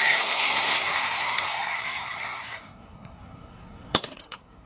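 Corded electric impact wrench hammering on a bracket bolt of an engine block for about three seconds, then stopping suddenly. About four seconds in, a single sharp metallic clank followed by a couple of lighter clinks.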